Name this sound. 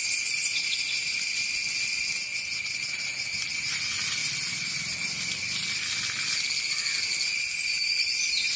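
insects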